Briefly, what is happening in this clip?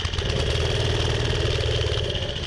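Vintage mini bike's Briggs & Stratton single-cylinder engine running while the bike is ridden, its note dipping and picking up again a few times as the throttle changes.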